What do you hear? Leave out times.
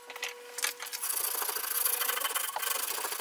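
Sandpaper wrapped around a lollipop stick rubbed quickly back and forth against the inside edge of a bandsawn wooden box collar, hand-sanding the cut smooth.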